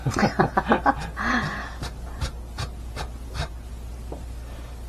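Purple jayeong potato being julienned on a plastic mandoline slicer over a steel bowl: a few quick scraping strokes across the blade, roughly three a second, after a brief breathy voice near the start.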